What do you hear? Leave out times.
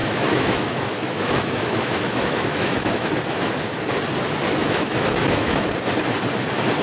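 Freight train hauled by a Taiwan Railway E500 electric locomotive running through a station without stopping: a rising rumble of wheels on rail that grows loud as the wagons go by, with clacking over the rail joints.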